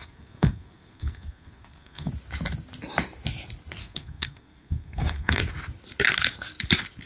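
Fingers pinching and pulling a piece of sticky orange slime out of its plastic tub: scattered short crackles and pops, densest and loudest a little past the middle, with a sharp click near the end.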